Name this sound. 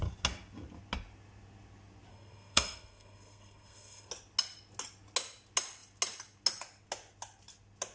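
utensil on bowl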